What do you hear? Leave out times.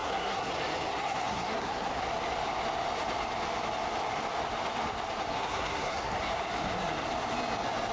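Yamanote Line electric commuter train running on the track, a steady rumble of wheels on rail with a strong steady hum.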